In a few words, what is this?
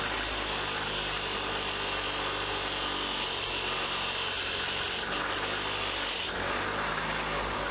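bench grinder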